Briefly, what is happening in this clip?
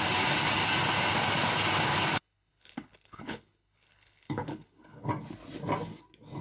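Electric food processor grinding bread into breadcrumbs.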